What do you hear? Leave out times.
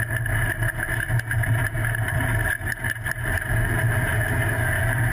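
Off-road buggy's engine running steadily while the buggy drives across a dirt flat, heard close up from beside the engine.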